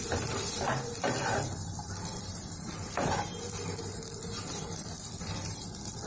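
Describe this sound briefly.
Fried Maggi noodles sizzling in a nonstick frying pan as a spatula stirs and scrapes through them.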